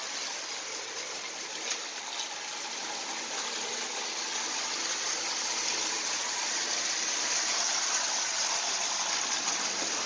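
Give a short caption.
Marx prewar tinplate toy train running on metal track: a steady rushing whir of the motor and wheels that swells and fades slowly as it circles the layout.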